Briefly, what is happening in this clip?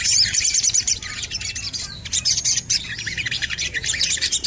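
Male olive-backed sunbird singing: rapid, high-pitched rattling trills broken by sharp chirps.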